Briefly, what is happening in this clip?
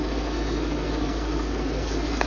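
Steady outdoor ambience: a continuous low rumble under an indistinct murmur of several people talking.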